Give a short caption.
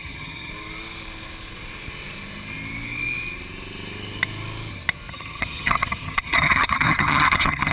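Wind buffeting and crackling on the microphone of a camera mounted on a moving scooter.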